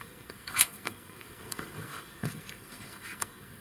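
A few short metallic clicks and knocks, the loudest about a second in, as a valve stem seal installer tool is handled and lifted off a freshly seated valve stem seal in an engine's cylinder head.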